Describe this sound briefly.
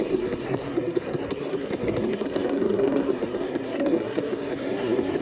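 KTM 300 XC's single-cylinder two-stroke engine running at a steady, moderate pace on a trail.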